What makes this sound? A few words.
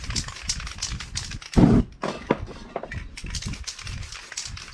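spray can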